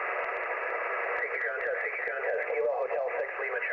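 Single-sideband voice reception on the 10-metre band from a Yaesu transceiver's speaker, thin and band-limited with a steady static hiss. From about one and a half seconds in, a distorted, hard-to-follow voice comes through the noise.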